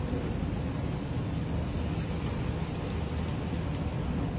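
Cornflake-coated momos deep-frying in a large kadhai of hot oil: a steady, loud sizzle of the oil bubbling hard around the batch.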